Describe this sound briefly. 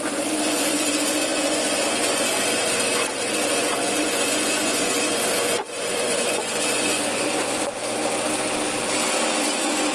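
Band saw running steadily as its blade cuts through the sides of a wooden box, separating the lid from the base.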